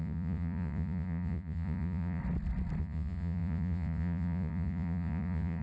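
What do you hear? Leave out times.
Steady wind buffeting on a ride-mounted camera's microphone moving along a road, a loud low rumble with no clear engine note.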